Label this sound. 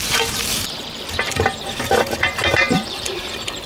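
sizzling meat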